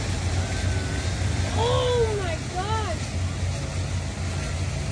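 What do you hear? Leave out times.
Steady low rumble of background road traffic.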